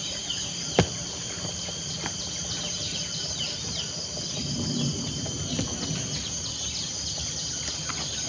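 A steady, high-pitched insect chorus with a few faint bird chirps, and one sharp click about half a second in. Rustling and scuffing start just before the end.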